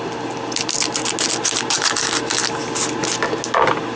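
Foil trading-card booster pack wrapper being torn open: a quick run of crinkly crackles lasting about two seconds, then one louder rustle near the end.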